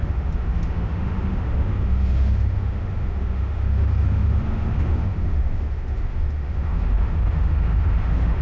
Sound effects > Vehicles
250805 094811 PH Travelling in the back of a bus
Travelling in the back of a bus. I made this recording while sitting on the lasts seats, in the back of a bus travelling between Tanza and Manila, in the Philippines. One can hear the atmosphere in the vehicle, with the engine, the bumps of the road, the driver honking sometimes, as well as some people talking and/or eventually using their mobile phones to watch some videos or make some video calls (but nothing disturbing), and the doors of the bus opening and closing when someone comes in or exits. Recorded in August 2025 with a Zoom H5studio (built-in XY microphones). Fade in/out applied in Audacity.
doors, horn, Philippines, soundscape, travel